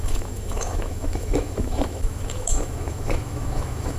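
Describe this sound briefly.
Close-miked mouth chewing a bite of hot dog (soft bun, sausage and chili sauce).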